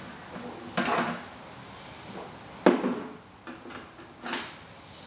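Plastic quadcopter frame parts and dome arches being handled, knocking and clicking against each other and the table, with three separate knocks, the sharpest in the middle.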